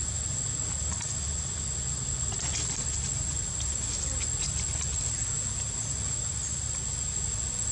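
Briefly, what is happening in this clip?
A steady high-pitched insect drone over a low rumble, with a few short sharp clicks.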